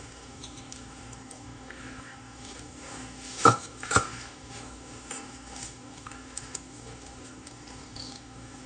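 A small pick clicking and scraping against the plastic housing of a ceiling fan's ball chain speed switch as it is pried apart. Two sharp clicks about half a second apart come near the middle, with faint ticks around them and a steady low hum underneath.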